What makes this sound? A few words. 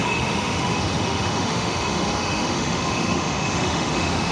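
ship engine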